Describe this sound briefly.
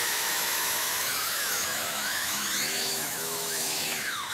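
Small toy quadcopter's electric motors and propellers whining, the pitch rising and falling as the throttle is worked.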